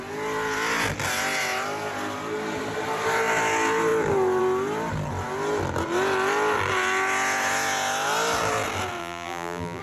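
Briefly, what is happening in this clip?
Supercharged VF Holden Commodore doing a burnout. The engine is held at high revs, surging and dropping again and again, while the rear tyres spin and screech on the bitumen.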